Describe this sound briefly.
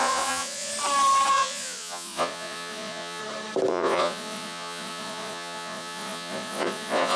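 A hand-held electric drum sander runs with a steady whine as it sands a curved wooden arch. After a quieter stretch with a single sharp knock, a bandsaw cuts steadily through a thick wooden block along a curve, the loudest sound here.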